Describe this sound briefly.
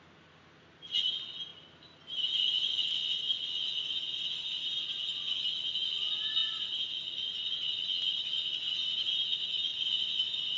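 Kagura suzu.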